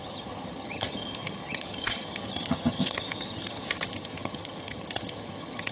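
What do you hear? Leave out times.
Small wood fire crackling.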